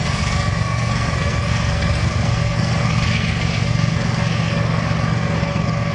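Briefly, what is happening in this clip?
Diesel-hauled freight train running past at speed, with a steady heavy rumble of locomotives and loaded coal hoppers on the rails.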